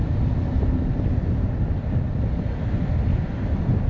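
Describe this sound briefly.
Car driving: a steady low rumble of road and wind noise on the camera's microphone.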